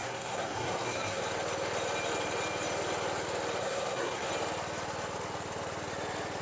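Small engine driving a street-stall sugarcane juice press, running steadily with a fast, even pulse as sugarcane stalks are fed through the crushing rollers.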